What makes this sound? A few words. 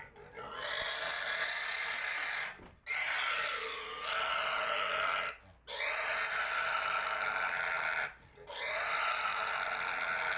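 pig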